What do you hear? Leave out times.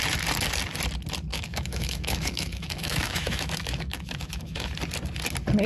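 Kraft-paper bakery bag rustling and crinkling in irregular bursts as it is handled and unfolded.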